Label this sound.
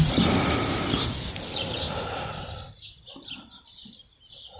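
bird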